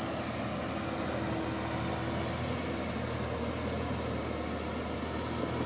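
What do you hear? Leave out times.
Diesel engine of a loaded Hino Euro 4 truck pulling up a dirt incline, a steady low drone as it approaches and passes.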